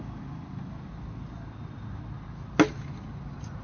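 Cricket bat and ball knocks: a light knock just after the start as the bat comes through the ball, then a single sharp, louder crack near three seconds in.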